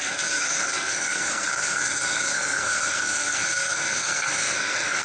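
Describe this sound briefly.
Steady hiss of water spraying from a hose onto wet paving tiles.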